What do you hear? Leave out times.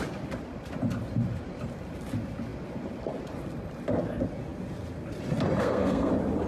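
Scattered knocks and metal clanks from the tie-downs holding a car in a shipping container being worked loose.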